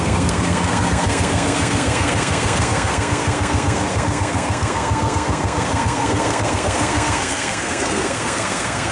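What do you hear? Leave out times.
Fast-flowing floodwater rushing steadily past a bridge.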